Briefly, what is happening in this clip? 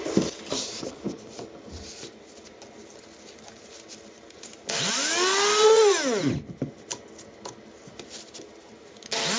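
Dremel Multi-Max MM30 oscillating multi-tool cutting into the bottom of a wooden door casing in three short bursts, its whine rising and falling in pitch within each burst. Between the bursts come scattered knocks and handling sounds.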